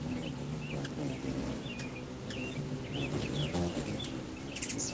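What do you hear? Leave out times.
Hummingbirds at a nectar feeder.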